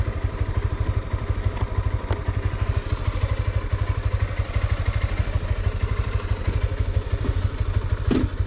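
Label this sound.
motorcycle engine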